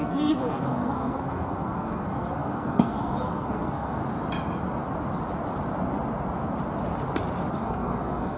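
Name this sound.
outdoor ambience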